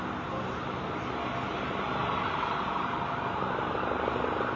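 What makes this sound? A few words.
siren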